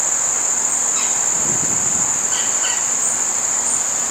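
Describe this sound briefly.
Steady, high-pitched chorus of insects trilling without a break, with a few short chirps scattered through it.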